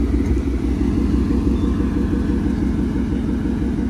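Ford Mustang GT's 5.0-litre Coyote V8 idling steadily with a low, even rumble.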